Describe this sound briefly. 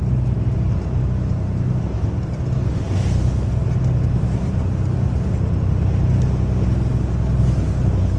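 Lifeboat's engine running steadily under way, a low even drone, with water rushing past the hull and wind. Now and then there is a short, louder hiss of spray.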